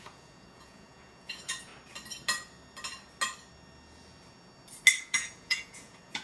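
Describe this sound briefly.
A spoon clinking repeatedly against a porcelain bowl as a toddler scrapes food from it, each clink ringing briefly.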